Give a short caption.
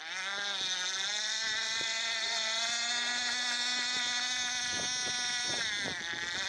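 Radio-controlled F1 racing boat's KB 46 model outboard engine running at full throttle, a high steady whine.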